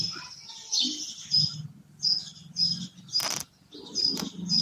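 Small birds chirping faintly and repeatedly, short high chirps about one or two a second, with a single sharp knock a little past halfway.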